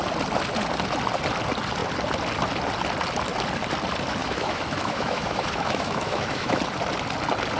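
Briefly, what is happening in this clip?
Water running steadily, an even trickling rush that holds constant throughout with no breaks.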